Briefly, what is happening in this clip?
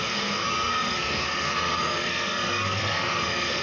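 DIY 4-axis CNC milling machine cutting a metal part under flood coolant: a steady spindle and cutter whine with several held tones over the hiss of spraying coolant.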